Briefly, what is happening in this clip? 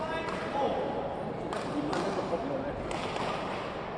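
Badminton rally: rackets striking the shuttlecock again and again, with sharp hits and the thud of players' footwork on the court, and voices in the background.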